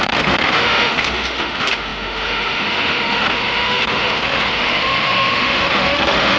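Inside the cab of a Land Rover Series 3 109 breakdown truck, the engine pulls steadily on the move with no misfiring or hesitancy. A few clunks come between one and two seconds in, and the sound dips briefly just after, then settles to a steady run.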